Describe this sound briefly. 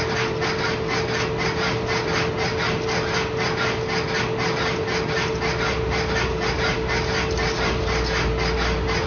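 Interrupter relays of an idle Strowger step-by-step telephone switch clicking in rapid, steady succession at a reduced level, with a steady hum underneath.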